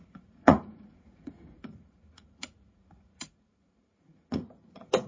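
Scattered sharp clicks and knocks, about seven, as the parts of a vintage hand-cranked breast drill are handled and the side handle is taken off. The loudest comes about three-quarters of a second in, with another strong one near the end.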